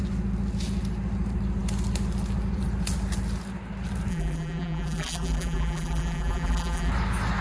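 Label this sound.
car engine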